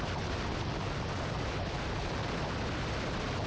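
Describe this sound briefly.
A 1979 Mooney M20K's piston engine and propeller hum steadily in the cabin.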